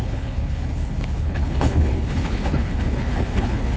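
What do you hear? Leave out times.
A coach's engine idling with a steady low hum inside the cabin, with a few sharp knocks and clicks from handling inside the bus.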